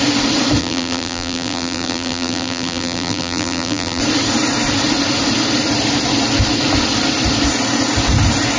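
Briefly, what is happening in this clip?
Tap water running steadily into a plastic basin of amaranth greens, with occasional soft splashes and knocks as a hand swishes and turns the leaves.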